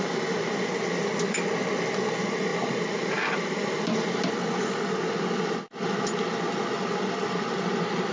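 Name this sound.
frying pan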